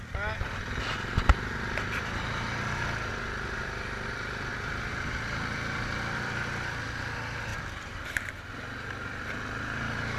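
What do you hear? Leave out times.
Handling noise from an action camera held in the hands.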